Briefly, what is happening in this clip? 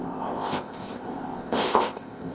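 A man chewing food close to the microphone.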